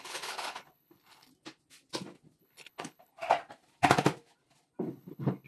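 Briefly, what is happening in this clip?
Cordless drill running on wooden cabinet-door boards in three bursts.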